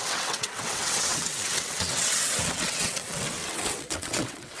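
Plastic kayak hull sliding fast down a snowy slope, a steady scraping hiss with a few bumps about two and a half and three and a half seconds in.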